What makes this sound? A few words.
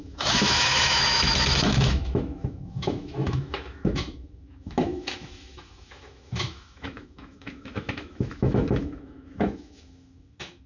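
cordless drill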